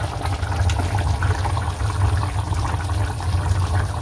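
Chicken curry gravy bubbling in an aluminium pan on a low gas flame: many small irregular pops over a steady low hum.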